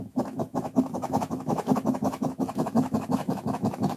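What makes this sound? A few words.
scratch card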